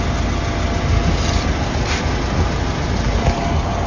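Steady low hum of an idling car engine under outdoor background noise, with two brief hissy sounds about 1.3 and 2 seconds in.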